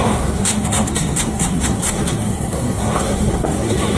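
Snooker cue tip being chalked: about ten quick, faint scratching strokes over a little under two seconds.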